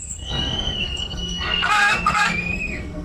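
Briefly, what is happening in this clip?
Hens calling.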